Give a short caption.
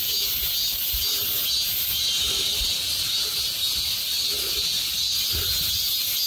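Steady high-pitched insect chorus.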